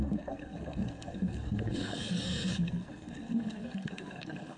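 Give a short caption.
A scuba diver breathing through a regulator underwater.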